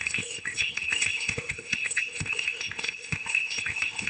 2022-01-14-tongue-held-bell-2
Holding a metal bell by its tongue, I’m rhytmically shaking it to make this sound. Reminds sleigh bells a bit. Sound of a couple of links joining the tongue to the bell body is prominent.
Recorded with Redmi Note 5 phone, denoised and filtered bogus sub bass in Audacity.
metal-bell, small-bell, jingling, sleigh, bell, rhythmic